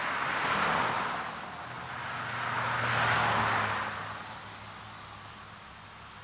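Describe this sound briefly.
City street traffic: about four cars pass one after another, each swelling and fading, with a low engine hum under the last pass.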